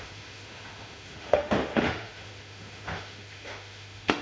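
About five separate sharp knocks and clatters of a just-emptied tin can being handled and set down beside a countertop blender jug.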